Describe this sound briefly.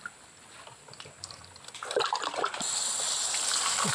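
Water sloshing and scattered knocks around a small boat being paddled.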